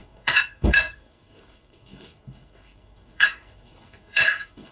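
Metal spoon scraping and clinking against a ceramic dinner plate while cutting and scooping food, in a few short separate strokes; the loudest, about a second in, lands with a dull knock.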